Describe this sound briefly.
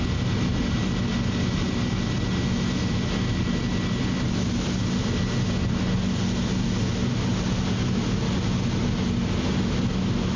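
Twin-turbo methanol-fueled SML racing engine running steadily on an engine dyno, holding an even speed with a loud, constant drone.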